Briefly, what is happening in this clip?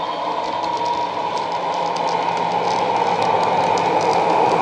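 Hornby OO gauge Class 60 model locomotive's Howes diesel sound file playing through an EM1 speaker and a 24x30 bass-enhanced speaker.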